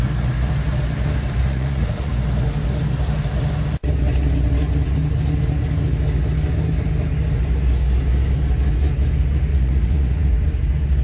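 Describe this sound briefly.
Chevrolet 400 cubic-inch small-block V8, fed by twin Edelbrock carburetors and exhausting through long-tube headers into a straight exhaust, idling steadily.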